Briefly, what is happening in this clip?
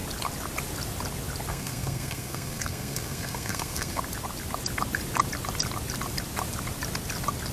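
Coyote lapping water from a bowl.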